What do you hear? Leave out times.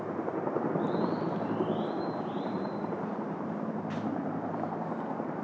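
Steady urban street ambience: a constant rumble of traffic with a low hum.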